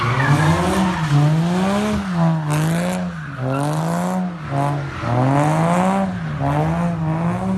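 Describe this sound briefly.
A car being drifted.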